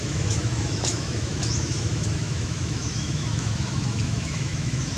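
Outdoor background of a steady low rumble, with short high chirps scattered through it.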